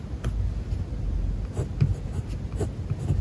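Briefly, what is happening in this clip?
Kaweco Special mechanical pencil writing on spiral-bound pad paper: the graphite lead scratches quietly across the sheet in many short strokes as it draws loops and letters.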